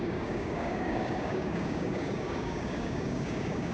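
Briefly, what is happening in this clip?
An eight-car R46 subway train pulling into the station: a loud, steady rumble of wheels on rail, with faint thin squeals now and then.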